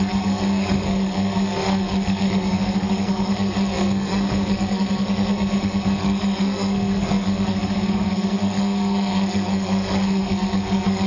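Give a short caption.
Electric motors and propellers of a small radio-controlled aircraft, heard from the aircraft itself.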